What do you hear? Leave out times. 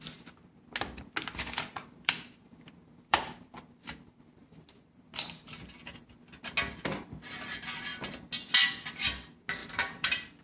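Aluminium soda cans of a homemade Stirling engine being pulled apart and set down on a countertop.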